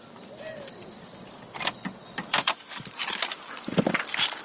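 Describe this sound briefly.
Sharp metallic clicks and clatter of fasteners being driven into aluminium roof frame pieces.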